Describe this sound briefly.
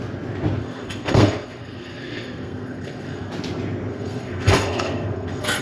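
A refrigerator door being opened and shut.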